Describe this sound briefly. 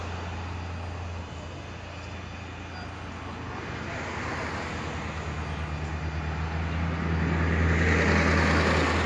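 Road traffic passing a roadside stop: several vehicles go by one after another, each swelling and fading.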